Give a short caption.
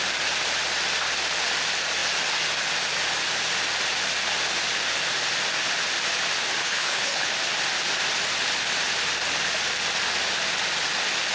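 Ornamental fountain jets falling into a pond: a steady rushing splash of water that does not change.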